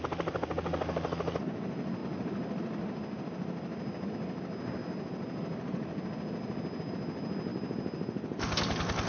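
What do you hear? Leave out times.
Helicopter in flight: the fast, even chop of the main rotor over a steady turbine drone.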